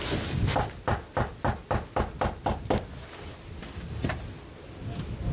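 Knuckles knocking on a front door: a quick run of about ten knocks starting about half a second in and lasting some two seconds, with one fainter knock later.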